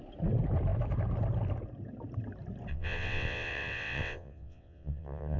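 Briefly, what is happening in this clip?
A scuba diver breathing through a regulator underwater.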